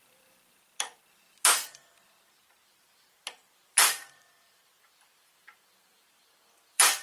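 Hammer striking the end of a socket extension seated in a tight, corroded screw in an aluminium brake caliper, to shock it loose. Three sharp metallic blows, each ringing briefly, with a lighter tap before the first two.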